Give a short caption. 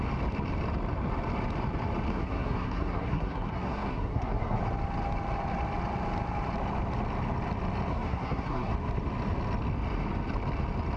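Go-kart engine running at speed under the driver, heard onboard with a steady rush of noise.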